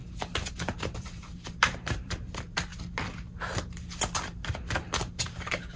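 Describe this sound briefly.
A tarot deck being shuffled overhand by hand: a quick, irregular run of soft card-on-card slaps and riffles.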